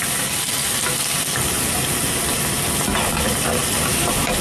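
Battered vegan ham fritters deep-frying in a pan of hot oil: a steady sizzle. From about two and a half seconds in come a few light knocks as a metal slotted skimmer works in the pan.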